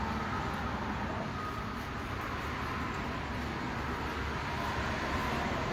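Steady road traffic noise, an even hum with no distinct events.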